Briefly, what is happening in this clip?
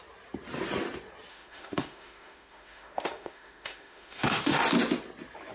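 Miniature plastic trash bins knocking and clattering on a tile floor as a reacher-grabber picks them up, tips them over a plastic wastebasket and sets them down: many separate knocks and rattles, with a few longer rustles as the contents spill out.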